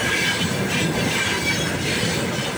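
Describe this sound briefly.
Freight train of railway tank cars rolling past close by: a steady, loud noise of steel wheels running on the rails, with brief high wheel screeches now and then.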